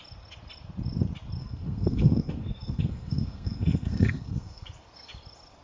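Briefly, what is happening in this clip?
A cricket chirping in a steady, even series of high chirps.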